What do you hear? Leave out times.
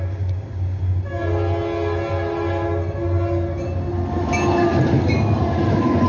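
Diesel freight locomotive's air horn sounding several blasts, the last one long, as the train approaches.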